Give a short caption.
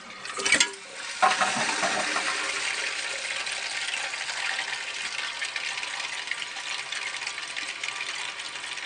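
An older Toto Ultramax toilet being flushed with its tank lid off.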